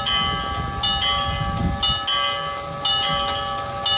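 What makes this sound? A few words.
crossing bell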